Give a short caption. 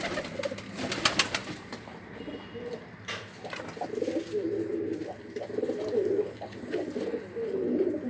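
Domestic pigeons cooing, low calls following one another almost without pause from several birds.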